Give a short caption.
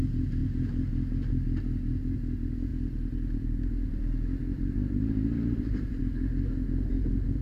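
Honda X4 motorcycle's four-cylinder engine running at low riding speed.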